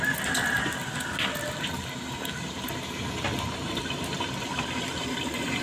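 Jackfruit-and-prawn curry simmering on low heat under the lid of an aluminium kadai: a steady watery hiss and bubbling, with a few faint clicks.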